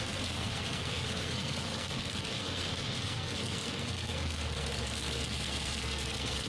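Heavy rain and tyre spray on a car driving a wet track, heard from inside the cabin as a steady hiss over a low engine drone. The drone grows a little stronger about halfway through.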